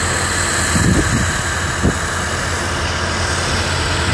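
Diesel engine of heavy earthmoving equipment running steadily with a low hum, with two short thumps, about a second and a half and two seconds in.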